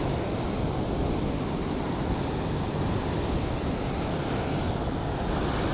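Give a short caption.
Ocean surf breaking and washing over shoreline rocks, loud and steady.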